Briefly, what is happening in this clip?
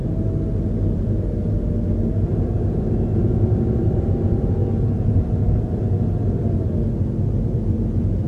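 Steady low rumble of a car driving at city speed, heard from inside the cabin, with road and engine noise. A faint whine above it rises and falls several times as the car speeds up and slows.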